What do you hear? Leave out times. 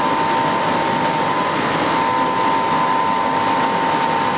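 CO2 laser cutting machine running while its cutting head moves across the bed.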